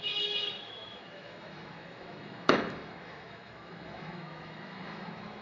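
Two short, high-pitched toots right at the start. About two and a half seconds in comes a single sharp bang that rings away over about a second. A low steady background runs underneath.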